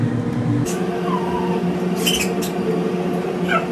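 Small plastic clicks from Lego pieces being twisted and snapped in the hands, a few sharp ones about a second and two seconds in, with a couple of short high squeaks, the louder one near the end, over a steady background hum.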